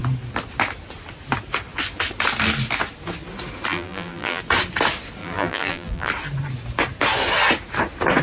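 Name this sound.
paper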